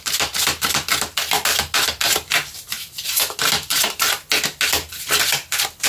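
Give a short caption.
A deck of oracle cards being shuffled by hand.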